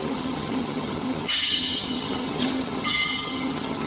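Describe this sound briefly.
Argon-arc (TIG) welding arcs burning on a CNC welding machine: a steady buzzing hum with hiss, broken by a few short sharp bursts, three of them louder than the rest.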